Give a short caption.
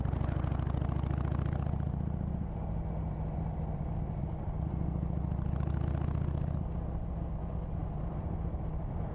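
Harley-Davidson Sportster 883's air-cooled V-twin engine and exhaust running under way, a deep steady rumble.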